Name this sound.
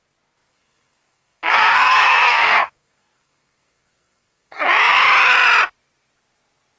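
birds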